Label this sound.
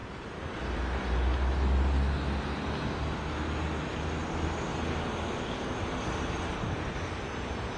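diesel locomotive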